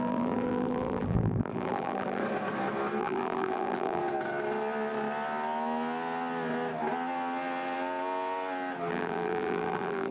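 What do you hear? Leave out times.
DKW 1000 cc three-cylinder two-stroke engine racing, heard from inside the car's cabin. The revs climb and fall again and again.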